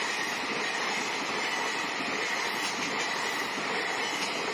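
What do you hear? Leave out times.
Fukuyama Rail Express container freight train passing over a level crossing.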